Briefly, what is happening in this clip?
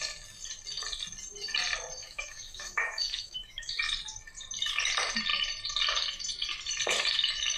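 A steel spoon clinking and scraping against a small bowl and the pressure cooker as cooking oil is spooned into the heated pot, with irregular light clicks.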